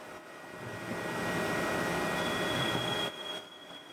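Willemin-Macodel 408MT CNC mill-turn machine running a job inside its enclosure, cutting oil spraying over the tool and part: a steady rushing machine noise that swells about half a second in, with a high steady whine joining about halfway through, then falls away shortly before the end.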